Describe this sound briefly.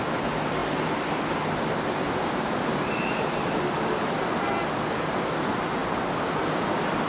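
Plaza fountain jets splashing into their pool: a steady rush of falling water.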